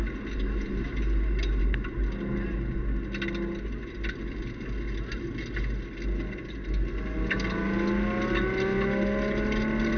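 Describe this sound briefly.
Nissan 350Z's 3.5-litre V6 with a Nismo cat-back exhaust, heard from inside the cabin at track speed.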